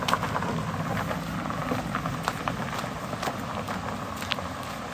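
A car pulling away along a narrow road, its low rumble slowly fading, with scattered light crunches and clicks close by.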